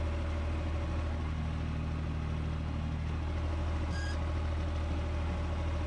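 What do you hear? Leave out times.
UTB 445 tractor's four-cylinder diesel engine running steadily, heard from inside the cab.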